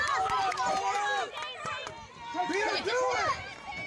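Overlapping shouts and calls from sideline spectators and players at a soccer game, in two bursts with a lull between them.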